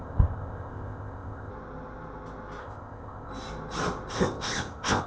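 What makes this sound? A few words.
cordless drill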